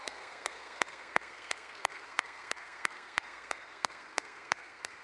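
Audience applauding, with one set of claps standing out in an even beat of about three a second; it dies away near the end.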